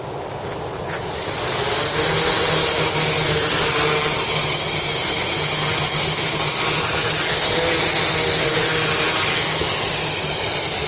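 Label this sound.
multicopter drone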